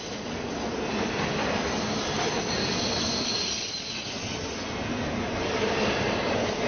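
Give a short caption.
Double-stack intermodal well cars of a freight train rolling past close by, with a steady rolling clatter of wheels on rail and high-pitched wheel squeal that comes and goes.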